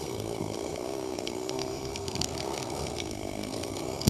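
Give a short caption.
Dirt bike engine running under way, its pitch rising and falling with the throttle.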